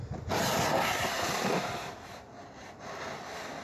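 A cloth being scrubbed by hand across floor tiles close by, making a swishing rub. It is loudest from about half a second to two seconds in, then goes on more softly.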